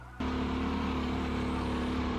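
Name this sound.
motorcycle engine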